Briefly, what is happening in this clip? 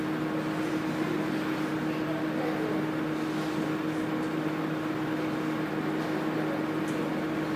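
A steady low hum with a constant hiss of background noise, unchanging throughout.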